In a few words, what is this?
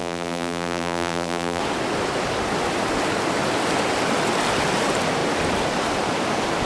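river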